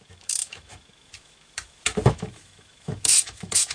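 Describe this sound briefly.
Hand socket ratchet clicking in short runs as the side-cover bolts of a Husqvarna TC65 two-stroke engine are done up, with a few heavier knocks of metal tools on the casing.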